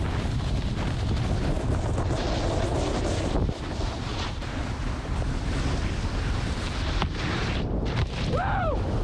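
Wind buffeting the microphone of a camera carried at speed down a ski slope, over the hiss of snowboards sliding on packed snow. Near the end come two brief rising-and-falling voice calls.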